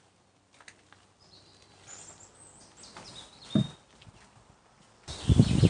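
Birds chirping in short high calls, with a dull thump about three and a half seconds in. Near the end a sudden rise of rumbling noise hits the microphone.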